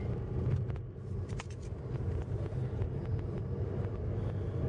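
VAZ car's 1.6-litre eight-valve engine, fitted with a bored-out 56 mm throttle body, running steadily as the car drives slowly, heard from inside the cabin with road noise, and a few light clicks about one and a half seconds in.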